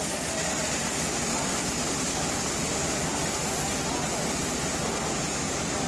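Steam-hauled train moving, a steady, loud rail noise without pauses, with people's voices mixed in.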